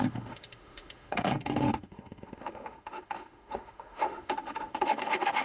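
A hand wrench clicking and clinking on metal bolts as they are loosened in the floor of a truck's center console bin. The clicks are scattered at first, with a louder cluster about one and a half seconds in, and turn into a quick, even run of clicks near the end.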